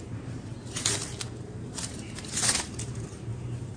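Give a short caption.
Dry leaf litter rustling and crackling as a male common blackbird forages, flicking leaves and twigs aside with its bill: a few light ticks.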